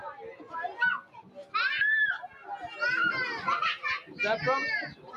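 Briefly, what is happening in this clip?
High-pitched children's voices chattering and calling out over one another, in short bursts with brief pauses.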